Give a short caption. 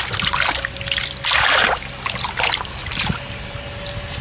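Hands churning and groping through shallow muddy water, with irregular splashes, sloshes and drips.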